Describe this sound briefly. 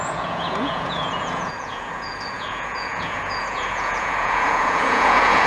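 A passing train's hum fading away, a few bird chirps.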